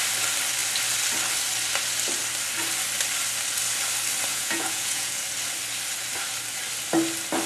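Chopped onion, bell pepper and green chili sizzling in oil in a nonstick frying pan while a spatula stirs them, scraping and tapping the pan. Two louder knocks of the spatula against the pan ring briefly near the end.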